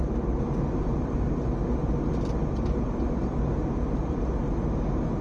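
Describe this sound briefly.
Steady cabin noise of an airliner in flight: a constant low rumble of engines and rushing air that does not change, with a faint even hum over it.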